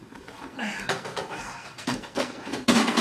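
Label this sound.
thuds, humming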